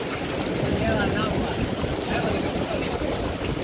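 Wind buffeting the microphone over the wash of surf at the shoreline, with faint voices in the background.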